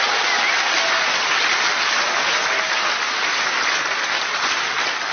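Studio audience applauding steadily, the clapping easing off slightly near the end.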